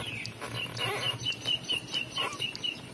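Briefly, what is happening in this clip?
Newborn puppies, about three days old, whimpering and squealing while nursing from their mother.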